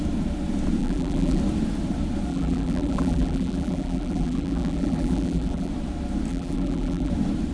old grain mill in Panelia: john grzinich - panelia mill grinding wheel
close up recording of the functioning grinding wheel at work inside the panelia village grain mill